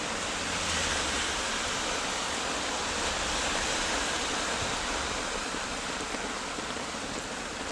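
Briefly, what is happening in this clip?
Heavy rain pouring onto a wet, flooded street, a dense steady hiss.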